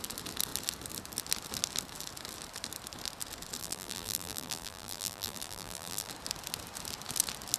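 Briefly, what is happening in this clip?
Wood fire crackling with many sharp pops.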